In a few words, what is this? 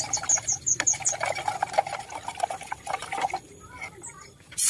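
spray gun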